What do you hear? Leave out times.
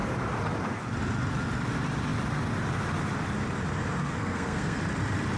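Steady beach ambience: waves washing onto the sand, with a low hum of road traffic underneath.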